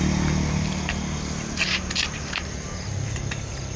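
Low hum of a passing motor vehicle's engine fading away, with a few light taps of flip-flops on asphalt as a child hops.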